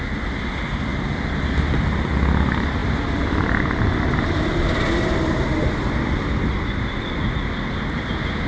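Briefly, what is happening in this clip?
Road traffic on a busy multi-lane road.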